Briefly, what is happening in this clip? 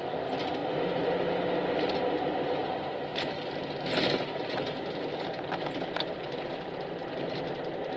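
Inside a highway bus on the move.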